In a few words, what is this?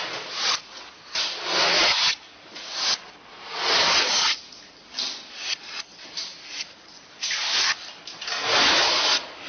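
adhesive tape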